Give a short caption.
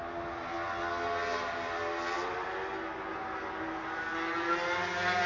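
Racing motorcycle engines at high revs going past on the track.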